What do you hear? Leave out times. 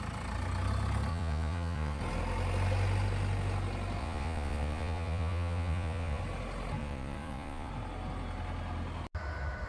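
Heavy truck engine running steadily.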